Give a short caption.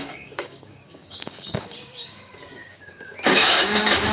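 Old Honda Vario scooter's single-cylinder engine started on the electric starter: a first burst that dies away.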